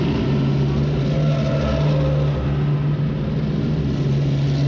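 Armoured military vehicle engines running as the vehicles drive along the parade route, a loud steady drone with a low hum that sets in about half a second in.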